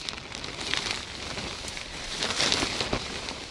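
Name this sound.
tent fabric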